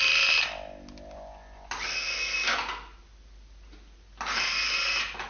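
Small DC motor of a salvaged DVD laser-sled mechanism whirring in three short runs of under a second each, sliding a barrel bolt back and forth; the first run is the loudest.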